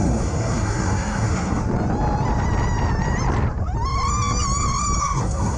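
Roller coaster train (Expedition Everest) racing down the track, with a heavy rumble of wind and track noise on the ride-mounted microphone. Riders scream from about one and a half seconds in, with one long high scream in the middle.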